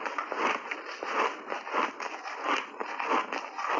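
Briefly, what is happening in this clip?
Refrozen block ice being bitten and chewed close to a clip-on microphone.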